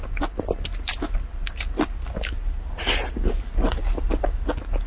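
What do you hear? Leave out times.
A person chewing a mouthful of soft cream cake up close, with a quick run of wet mouth clicks and smacks.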